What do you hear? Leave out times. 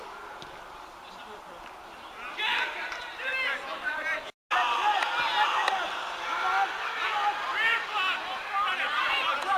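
Indistinct men's voices of footballers and spectators shouting and calling over one another.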